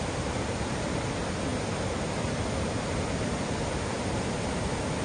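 Steady rushing of a waterfall, water pouring over rocks in an even, unbroken wash of noise.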